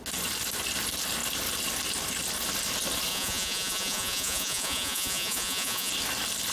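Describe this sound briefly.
Marinated tofu block frying in shallow oil in a nonstick pan.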